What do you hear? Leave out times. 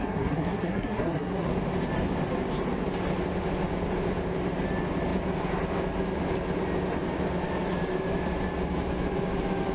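Scania N250UD double-decker bus's five-cylinder diesel and drivetrain running under way, heard from inside the passenger saloon. It is a steady, loud drone with a faint whine that slides up and down as the speed changes.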